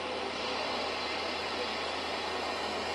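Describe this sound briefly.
MQ-9 Reaper's turboprop engine running on the ground with its propeller turning, a steady noise with a faint high whine slowly rising in pitch.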